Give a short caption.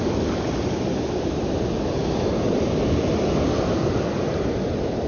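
Shallow ocean surf washing in and back over sand at the water's edge.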